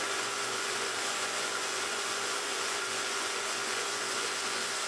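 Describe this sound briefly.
Countertop blender running steadily, pureeing a thin liquid marinade of dressing, vinegar and spices.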